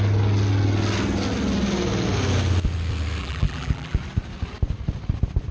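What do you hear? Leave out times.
Low flyover by a B-17 bomber with four piston engines: a loud, steady propeller drone that swells.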